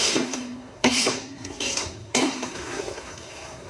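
Metal spoon stirring and scraping thick masala in a large metal cooking pot. It knocks against the pot four times in the first two and a half seconds, each knock ringing briefly, then scrapes more quietly.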